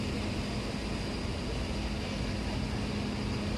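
Steady machinery drone from a large passenger ferry lying at the quay, a constant low hum under an even rushing noise.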